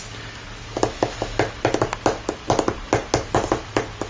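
Cardboard jigsaw puzzle pieces clicking and tapping on the table and against each other as they are handled. A quick, irregular run of sharp clicks starts about half a second in, over a faint low hum.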